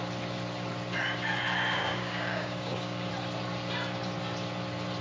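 Steady low mechanical hum. Over it, one higher-pitched sound lasting a little over a second comes about half a second in, followed by a short click about two and a half seconds in.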